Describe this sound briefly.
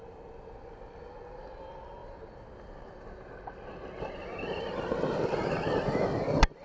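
Losi Promoto-MX electric RC motocross bike riding past on gravel.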